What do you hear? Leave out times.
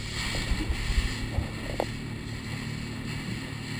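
Rubber boat under way with its engine running steadily under a constant rush of water.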